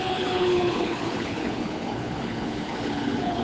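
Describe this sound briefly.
JR West 223 series electric train arriving and running past close by as it brakes. Its motor whine falls steadily in pitch as it slows, over the rumble of wheels on rail.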